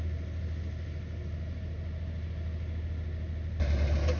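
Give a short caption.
Komatsu bulldozer's diesel engine running with a steady low drone.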